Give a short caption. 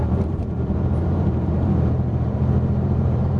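Dennis Arrow double-decker bus's diesel engine thrashing hard under load, heard from inside the bus.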